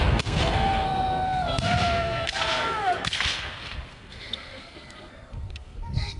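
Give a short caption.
Reenactment field cannon firing blank black-powder charges.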